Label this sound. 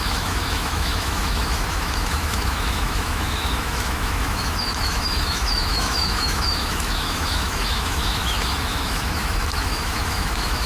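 nature ambience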